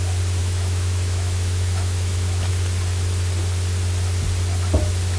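Steady white-noise hiss and a low electrical hum from a poor-quality recording microphone, with a couple of faint knocks near the end.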